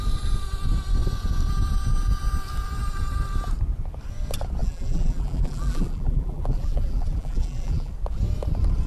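The electric motor of a Yigong YG258C RC excavator whining steadily as it drives the boom and arm, cutting off suddenly about three and a half seconds in. After that come a few faint clicks, over a steady low rumble.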